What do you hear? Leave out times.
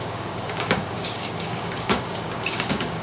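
Small items being handled by hand.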